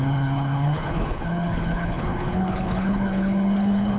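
VW Polo rally car's engine heard from inside the stripped cabin at speed on a gravel stage, its note dropping about a second in, then climbing and holding high, over road and tyre noise with a few sharp ticks.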